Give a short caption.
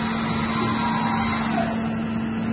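Soraluce Soramill SL bed-type milling machine running under power, with a steady electric hum.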